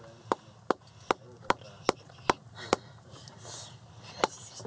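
Small hatchet chopping kindling wood: eight sharp knocks in an even run, about two and a half a second, then a pause and one more blow near the end.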